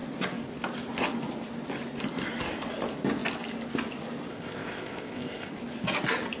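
Hands handling raw chicken thighs on a plastic cutting board: soft, scattered handling sounds as the thighs are lifted and turned over, with a few sharper taps about three seconds in and again near the end. A faint steady hum runs underneath.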